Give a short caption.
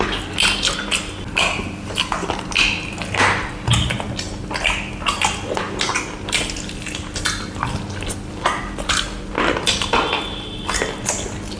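Two people chewing and biting into masala-fried chicken legs close to lapel microphones: a stream of irregular smacking, crunching mouth sounds, with a faint steady hum underneath.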